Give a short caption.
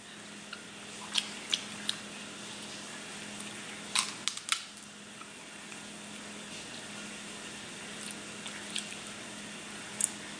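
Eating king crab legs by hand: scattered sharp cracks and clicks of the shell being broken and picked apart, with wet chewing and biting, over a steady low hum.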